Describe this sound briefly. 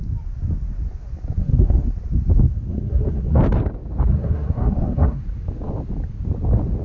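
Wind buffeting the microphone of a selfie-stick action camera: a loud, gusty low rumble that swells and dips.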